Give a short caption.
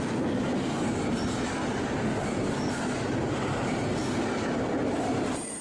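Double-stack intermodal well cars of a long freight train rolling past at close range: a loud, steady rumble and clatter of steel wheels on the rails.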